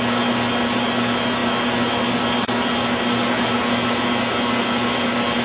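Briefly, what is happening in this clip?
Steady electrical mains hum over a faint even hiss.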